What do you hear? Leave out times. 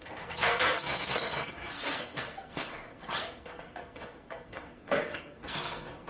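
Hydraulic floor jack being set in place and pumped.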